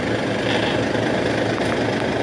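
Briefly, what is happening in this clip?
Diesel engine of a Liebherr LTM 1100-5.2 all-terrain mobile crane running steadily while it lifts.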